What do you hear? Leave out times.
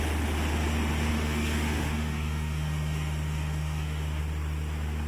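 Sea surf washing in over rocks and sand, with a steady low rumble underneath.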